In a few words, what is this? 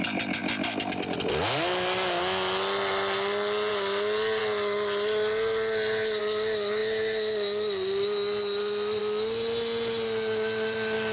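chainsaw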